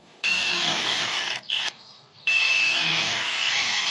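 Handheld power drill boring holes through the steel side panel of a New Holland BC5070 baler, in two long runs with a brief blip between them. The motor's whine falls in pitch as it spins down near the end.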